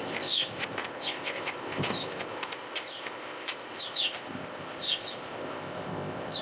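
Scattered small clicks and rattles of hands handling plastic parts and wiring around a car's engine computer. Short bird chirps sound in the background.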